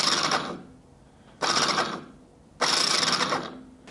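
Small DC motor and its spur gear spinning in three short bursts, powered off a 9-volt battery. Each burst starts abruptly when the wire touches and winds down over about a second.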